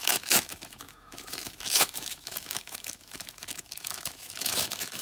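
A foil-lined 1990-91 NBA Hoops Series 2 trading-card pack being torn open by hand. The wrapper crinkles and crackles in a string of uneven rips, the loudest just under half a second in and about one and a half seconds in.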